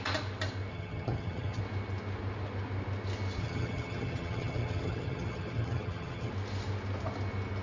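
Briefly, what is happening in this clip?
Spatula stirring and scraping sticky glutinous rice in a stainless steel wok.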